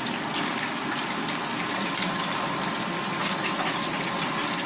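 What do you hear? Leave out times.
Battered whole banana fish deep-frying in a fryer of hot oil: a steady sizzle with many small crackling pops. A few sharper clicks stand out.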